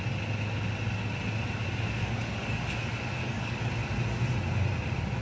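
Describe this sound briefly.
2024 Kia Sportage Hybrid's engine heard from the cabin with the windows down, over road and wind noise.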